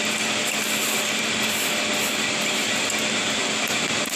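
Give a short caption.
Wood fire crackling and popping in a steel fire-pit bowl.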